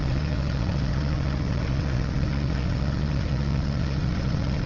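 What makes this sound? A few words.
engine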